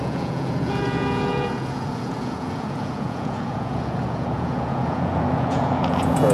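Tyre hiss on wet pavement and traffic noise as a near-silent Brammo Enertia electric motorcycle rides past, its motor barely audible. A short horn-like tone sounds about half a second in, lasting just under a second.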